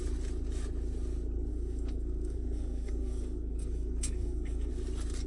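Steady low hum inside a parked car's cabin, with a few faint rustles and soft clicks from handling a paper food tray of fried chicken.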